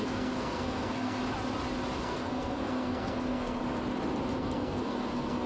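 Twin outboard motors running steadily at speed, a constant drone under the rush of wind and churned water.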